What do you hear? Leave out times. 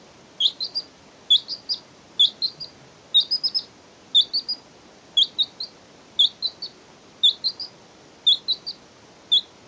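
Baby chick peeping.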